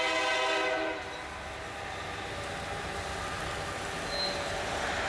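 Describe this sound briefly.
Union Pacific diesel locomotive's air horn sounding a chord of several notes in a series of long blasts, ending in the long-long-short-long grade-crossing signal. After the last blast, the rumble of the locomotives and train rolling past grows louder.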